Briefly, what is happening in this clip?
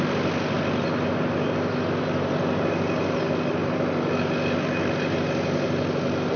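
Fordson Major tractor engine running steadily under load as it pulls a plough, growing gradually louder as the tractor comes closer.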